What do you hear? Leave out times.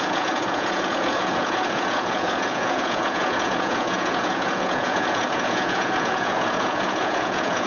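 Jinan Supertime SXA55 CNC H-beam bevelling machine running, its milling cutter head working the edge of the beam's flange. The machining noise is loud and steady and does not change.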